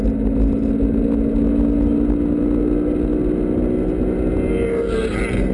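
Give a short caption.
Inside the cabin of a Honda Civic Type R FD2: its 2.0-litre four-cylinder engine runs at a fairly steady speed under heavy road and wind rumble.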